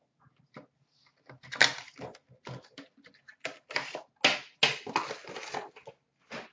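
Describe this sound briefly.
Cardboard boxes of hockey cards being torn open by hand: irregular bursts of ripping and crackling card stock, with sharp knocks as the boxes are handled.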